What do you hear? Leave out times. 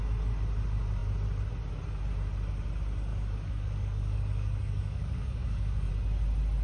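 The 6.2-litre LS3 V8 of a 2016 Holden Commodore SS-V Redline VF II idling with a steady deep rumble.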